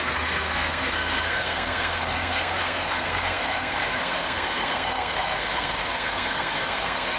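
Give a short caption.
Hand-held hot-air plastic welding gun running steadily as it welds a rod into a vinyl flooring seam: its blower hiss with a steady high whine.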